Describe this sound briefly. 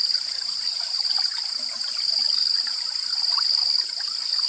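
Water flowing and trickling, with the sound changing abruptly several times.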